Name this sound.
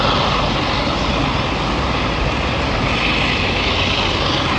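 diesel locomotive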